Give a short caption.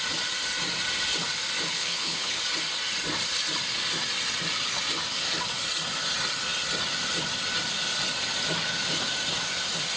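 Steam tank locomotive working hard as it hauls a train of coaches past.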